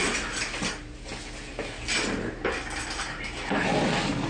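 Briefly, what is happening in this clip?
Irregular clatter and knocks of small hard objects being handled and set down.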